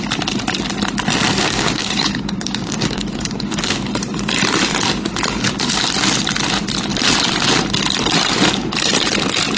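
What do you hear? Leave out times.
Clear plastic bag crinkling and rustling as hands pull it off a plastic pump bottle, in quick irregular crackles.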